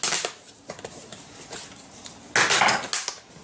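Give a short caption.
Scissors snipping through the plastic lower dash trim panel and its felt lining to cut out the clutch-pedal opening. It comes as a run of irregular, sharp crunching snips.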